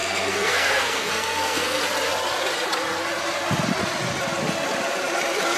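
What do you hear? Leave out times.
Several electric RC racing boats running flat out, their motors whining as several tones at once, with the pitch sliding up and down as boats pass close by, over the hiss of spray.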